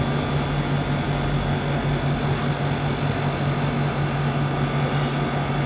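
A steady mechanical hum: a low, unchanging drone with a thin high whine above it.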